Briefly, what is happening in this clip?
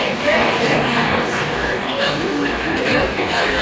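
Indistinct chatter of many people talking at once, with no single voice standing out: a congregation gathered and talking among themselves.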